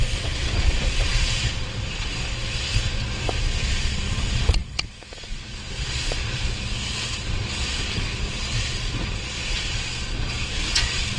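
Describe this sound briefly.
Small aluminium fishing boat running at speed.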